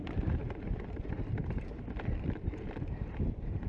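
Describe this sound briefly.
Wind buffeting the microphone of a camera on a mountain bike ridden fast along dirt singletrack, over a steady rumble of knobby tyres on dirt and many small rattles and knocks from the bike over bumps.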